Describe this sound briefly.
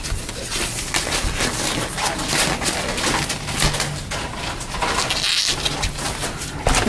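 Disposable exam gloves being pulled onto the hands.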